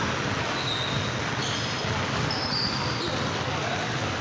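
Many basketballs being dribbled at once on a hardwood gym floor: a continuous jumble of overlapping bounces, with brief sneaker squeaks now and then.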